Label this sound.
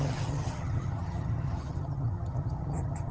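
dog eating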